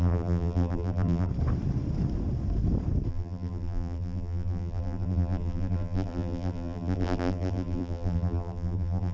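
Wind buffeting the camera microphone on a fast downhill ski run, a heavy steady rumble, with the hiss and scrape of skis on packed snow. The loudest scrape comes about seven seconds in.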